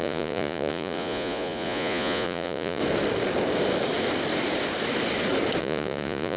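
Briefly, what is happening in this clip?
Steady rushing noise of skis running through deep powder snow, with wind buffeting a helmet-mounted action camera's microphone.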